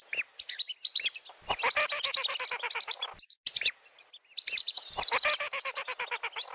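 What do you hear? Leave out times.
Whistling duck lure call.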